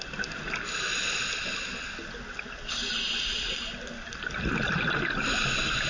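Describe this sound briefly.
Scuba diver breathing through a regulator underwater, picked up by the camera.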